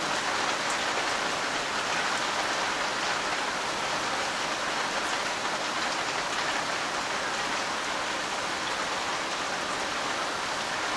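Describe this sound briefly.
Rain falling steadily in a thunderstorm, an even hiss with no thunder.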